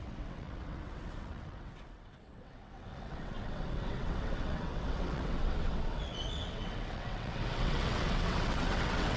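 Road traffic noise: a deep rumble and hiss of motor vehicles that swells from about three and a half seconds in and stays loud, with a brief high squeak about six and a half seconds in.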